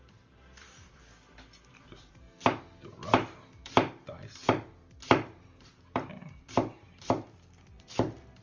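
Chinese chef's knife (cleaver) dicing an onion on a wooden cutting board: starting about two and a half seconds in, about nine sharp, evenly paced knocks of the blade hitting the board, roughly one and a half a second.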